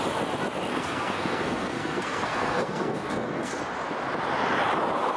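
City road traffic: a steady wash of passing vehicles, swelling as cars go by near the start and again about four and a half seconds in.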